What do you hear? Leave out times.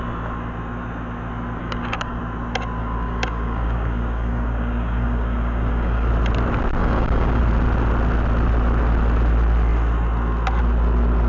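Tempstar central air conditioner's outdoor condensing unit running after startup: a steady hum with fan noise.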